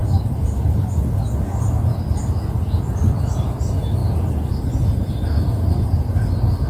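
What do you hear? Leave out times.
Outdoor ambience: a steady low rumble with faint, scattered high chirps of small birds.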